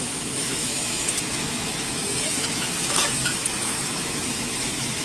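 Chain-type hard candy forming machine line running: a steady hiss with a few sharp clicks as formed candies tumble down the discharge chute onto a mesh conveyor.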